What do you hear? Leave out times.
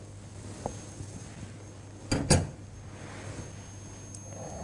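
A metal spoon clinking and tapping against a saucepan while chocolate sauce is scraped out of it.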